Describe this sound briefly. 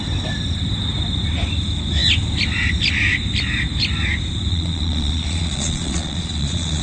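Outdoor ambience: a steady high-pitched insect drone with birds chirping in short bursts a few times, over a faint low rumble.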